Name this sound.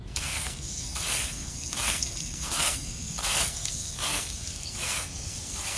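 sand scraping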